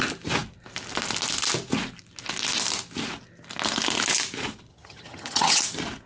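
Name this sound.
slime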